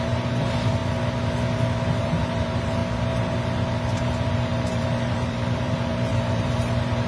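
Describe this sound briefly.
Microwave oven running with a steady, even hum while reheating vegetables.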